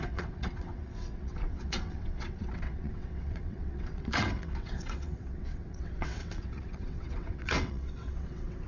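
Handling noise from a servo drive being taken apart by hand: its metal chassis, circuit boards and ribbon cable give scattered light clicks and rattles, with two sharp knocks, one about halfway and one near the end.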